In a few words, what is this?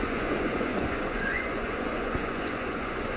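animal call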